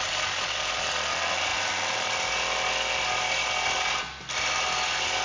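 Milwaukee Fuel cordless impact wrench hammering a bolt tight against a wrench held on the nylock nut, running for about four seconds, stopping briefly, then a second burst.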